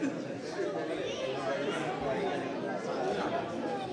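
Indistinct chatter of many voices talking at once in a large hall.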